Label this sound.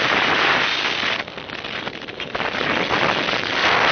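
wind noise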